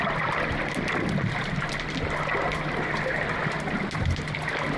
Recording with composer Elias Anstasiou
Περιφέρεια Ιονίων Νήσων, Αποκεντρωμένη Διοίκηση Πε, 18 January 2022